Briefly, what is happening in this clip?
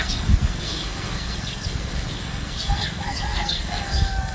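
Birds calling: many short high chirps all through.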